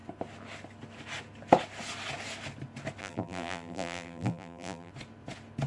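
Wooden spoon beating softened butter and caster sugar together in a plastic mixing bowl, creaming them by hand: irregular scraping and tapping strokes, with one sharp knock about one and a half seconds in.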